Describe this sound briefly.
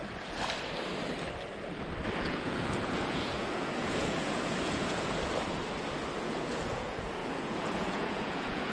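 Shallow sea surf washing steadily at the shoreline, with wind rushing over the microphone.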